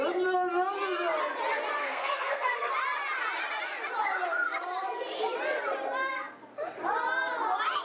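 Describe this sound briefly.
A group of children calling out and chattering loudly together, many high voices overlapping at once.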